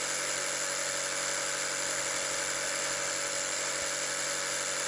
Sound effects > Objects / House appliances
TOOLPowr-Samsung Galaxy Smartphone, CU Hackzall, Start, Run, Stop, X3 Nicholas Judy TDC
A hackzall starting, running and stopping three times.
hackzall, Phone-recording, run, start, stop